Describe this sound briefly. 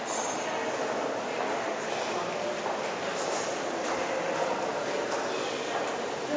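Indistinct voices of people talking in a busy indoor public space, a steady general hubbub.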